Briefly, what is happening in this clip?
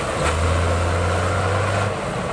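Heavy diesel engine of earthmoving machinery running, its speed stepping up and down several times.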